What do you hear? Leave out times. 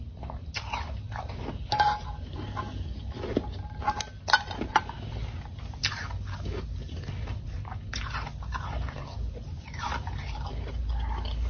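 Close-up crunching of a mouthful of powdery ice being bitten and chewed.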